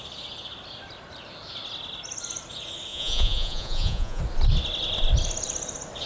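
Insects trilling: a buzzy high-pitched chirp repeating in phrases of about a second, joined about two seconds in by a second, higher-pitched trill. From about three seconds in, irregular low thumps come and go and are the loudest sounds.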